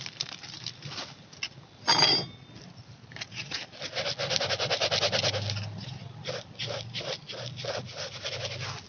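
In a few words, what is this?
plastic bag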